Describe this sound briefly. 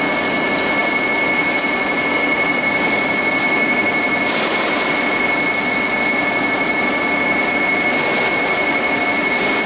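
CNC horizontal boring mill drilling with a 65 mm carbide-insert drill: steady cutting noise with a high, even spindle whine.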